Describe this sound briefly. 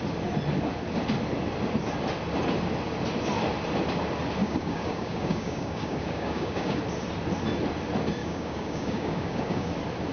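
KiHa 40 series diesel railcar running along the line, heard inside the passenger cabin: a steady rumble of engine and wheels on rail, with occasional light clicks.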